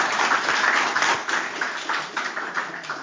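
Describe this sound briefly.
Small audience applauding.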